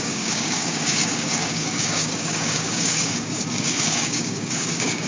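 Fire engine running at a working fire, a steady low drone under a loud, unbroken hiss.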